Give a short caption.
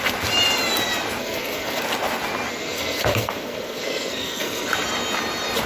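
Domestic cats meowing, thin, high meows now and then.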